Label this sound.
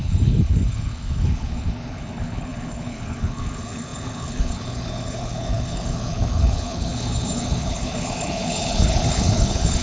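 jet engine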